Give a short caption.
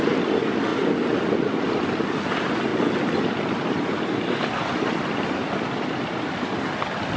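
Steady wind buffeting the microphone over the rush of rough, choppy river water as a passenger launch pushes through the waves with its bow wave breaking.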